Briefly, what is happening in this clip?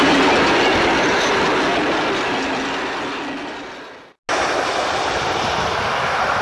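Carriages of a steam-hauled passenger train rolling past on the rails.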